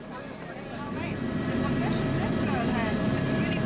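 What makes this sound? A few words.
helicopter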